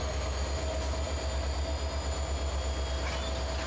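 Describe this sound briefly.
Three EMD SD40-series diesel locomotives (two SD40-3s and an SD40-2), with 16-cylinder 645 two-stroke engines, running past slowly at close range.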